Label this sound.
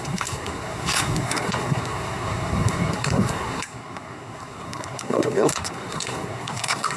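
plastic toy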